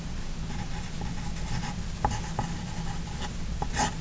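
Pen scratching on paper as "3rd Law" is written out by hand and underlined, with a few light ticks of the pen tip.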